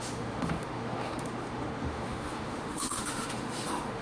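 Crunchy spicy snack chips being chewed close by: a sharp click at the start, scattered faint crunches, and a short burst of crackling a little after two and a half seconds in.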